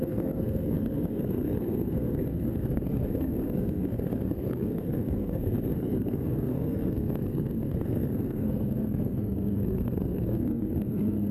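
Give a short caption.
Motorcycle riding steadily at road speed, heard from a camera on the bike: a heavy rumble of wind on the microphone over the engine's steady drone.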